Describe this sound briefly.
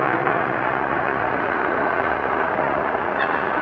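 Small diesel locomotive of a narrow-gauge beach train running steadily.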